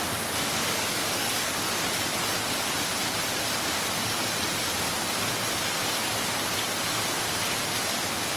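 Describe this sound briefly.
Steady rushing of a mountain stream and small waterfall over rocks.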